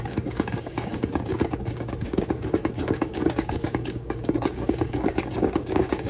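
Brownie batter being beaten by hand in a mixing bowl: rapid, irregular clicks and taps of the mixing utensil knocking against the bowl, several a second.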